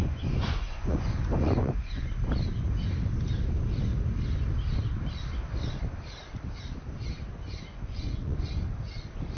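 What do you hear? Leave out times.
Wind buffeting the microphone, the loudest sound.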